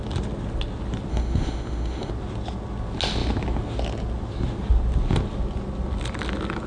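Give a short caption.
Wooden spatula kneading sticky, freshly cooked glutinous rice (mochi) dough in a glass bowl: soft sticky scraping and pulling sounds, broken by a few sharp knocks of the spatula against the glass.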